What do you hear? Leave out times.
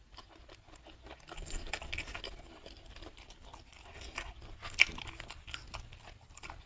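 Close-miked chewing of hand-fed mouthfuls of nasi padang rice and grilled fish, with crunching, crackly clicks and wet mouth sounds. There are a few louder bumps.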